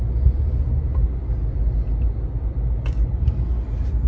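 Low, steady rumble of a car creeping along in traffic, heard from inside the cabin, with a single short click a little over two and a half seconds in.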